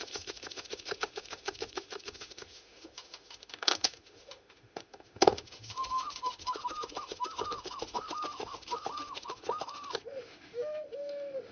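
A screwdriver ratcheting rapidly and evenly as the airbox lid screws are turned, then two sharp knocks. In the second half a bird calls over and over in short rising-and-falling notes, which drop lower near the end.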